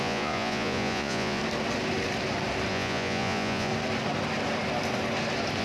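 Steady heavy rain falling on a flooded courtyard: an even hiss with a few faint drips, over a faint low steady hum.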